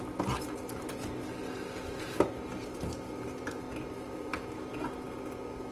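Scattered light clicks and knocks of small parts and tools being handled while an amplifier is put back together. The sharpest knock comes just after the start, another about two seconds in, with fainter taps between.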